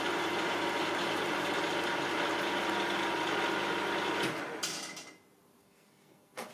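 Milling machine spindle and drive running steadily with a twist drill, just through a pilot hole in steel plate. A steady whine of motor and gears. About four and a half seconds in it is switched off and spins down, with a click, and another click a little later.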